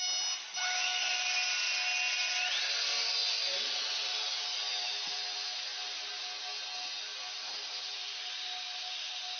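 E-flite micro 4-Site RC biplane's small electric motor and propeller whining. It spins up about half a second in, revs up to a higher whine near two and a half seconds in, then holds steady and slowly fades as the plane flies off.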